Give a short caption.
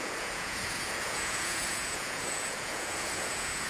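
Steady rush of air over the Mini Talon's onboard camera as the plane glides low over a road, with a thin high tone coming and going.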